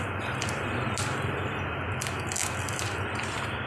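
Scissors snipping at packing tape and bubble wrap on a parcel: a few sharp clicks, roughly a second apart, over a low steady hum.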